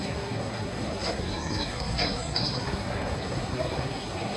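Steady forest background noise, with a small songbird giving a quick run of short, high chirps from about one to three seconds in.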